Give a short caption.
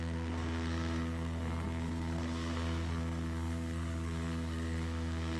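A motorcycle engine drones at a steady cruising speed.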